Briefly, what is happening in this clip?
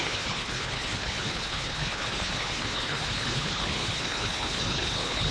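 Steady outdoor ambient noise, a rushing hiss like running water or wind through foliage.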